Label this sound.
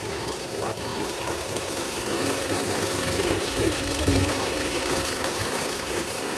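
chainsaw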